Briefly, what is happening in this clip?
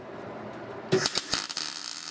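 MIG welder's arc on sheet steel, tacking a fabricated wheel chock.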